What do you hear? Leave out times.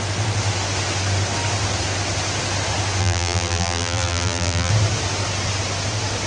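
Decorative water fountain, its jets splashing down into the pool: a steady rushing hiss with a low rumble underneath.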